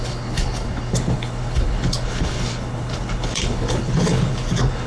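A carving knife taking small cuts in a wooden spoon's carved handle: a few short, scattered clicks and scrapes, the loudest about three and a half seconds in. A faint steady low hum lies underneath.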